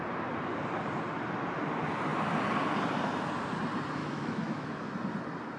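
A vehicle passing by: a broad rushing noise that swells to a peak about halfway through and then fades away.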